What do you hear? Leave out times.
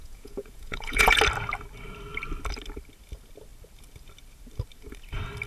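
Water sloshing and bubbling heard from under the surface, with several louder splashing surges.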